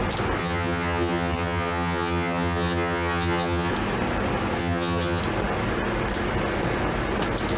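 Light, sharp plastic clicks at irregular intervals, about twenty in all, from clicky mechanical key switches being handled and pressed into place on a small keyboard calculator board.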